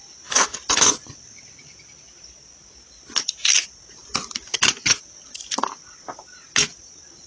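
A steady, high-pitched insect drone, with about nine sharp clicks and taps scattered irregularly through it, the loudest about half a second in.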